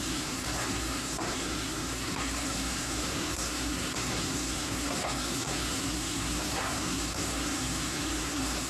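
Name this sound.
frying food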